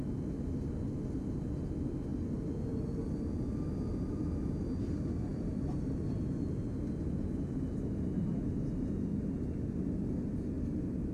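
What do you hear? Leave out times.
Airbus A330-200 cabin noise: a steady rumble of engines and airflow heard from inside the cabin.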